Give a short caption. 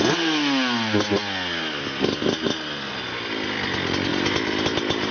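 2003 Suzuki RM125's 125 cc single-cylinder two-stroke engine being revved in quick throttle blips, its pitch dropping back toward idle after each, several times.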